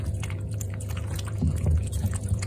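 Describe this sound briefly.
Two kittens lapping milk from a ceramic bowl: many faint, quick wet clicks over a steady low hum.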